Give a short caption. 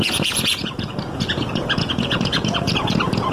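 Fast ASMR scratching and rubbing close to the microphone.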